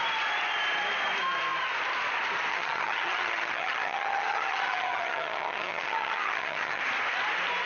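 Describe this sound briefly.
Audience applauding loudly and steadily for a long stretch.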